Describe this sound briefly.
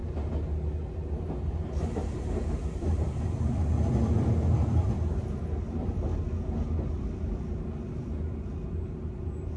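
Hankai Tramway streetcar running along its track, heard from inside the cab. A steady rumble and hum.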